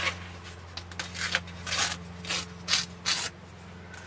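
Paper being handled and torn by hand: a string of short, crisp rips and rustles that stops about three and a half seconds in.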